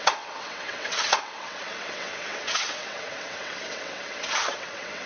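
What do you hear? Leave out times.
QTJ4-26A concrete block making machine working through a cycle: scattered sharp metal knocks and clanks.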